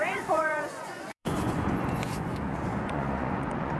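A voice calls out briefly. After a sudden cut, steady outdoor city traffic noise takes over, a constant low rumble with no distinct events.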